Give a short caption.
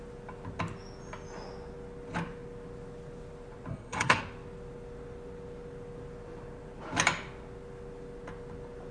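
Metal hinge pin being worked out of the top hinge of a model door by hand.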